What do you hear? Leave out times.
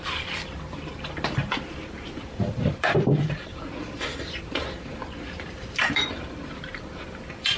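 Close-miked eating sounds: juicy watermelon bites and chewing, with sharp clicks and knocks of a metal utensil and glass bowl. The loudest knock.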